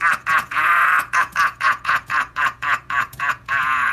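A man's long, loud laugh: a rapid run of 'ha' pulses, about four or five a second, with one longer held note about a second in.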